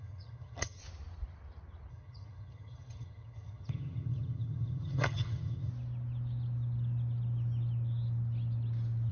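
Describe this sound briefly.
Golf clubs striking balls: five sharp, separate hits spread out, the first a driver off the tee and one a shot out of a sand bunker.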